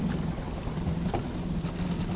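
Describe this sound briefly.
A small boat motor running steadily.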